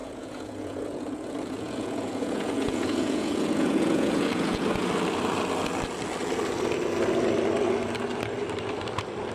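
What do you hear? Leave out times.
Model railway trains running on the track: small electric motors whirring and wheels clicking over the rail joints.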